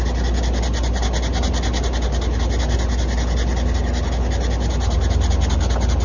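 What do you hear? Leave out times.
Caran d'Ache Luminance coloured pencil scribbling swatches on paper: a steady scratchy rubbing of the lead, with a few sharp ticks, over a steady low hum.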